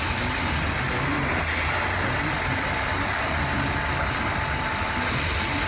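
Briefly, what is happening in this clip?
Carpet-cleaning extraction wand spraying hot water and vacuuming it back up from the carpet: a steady rushing hiss of suction and spray with a thin whistling tone running through it.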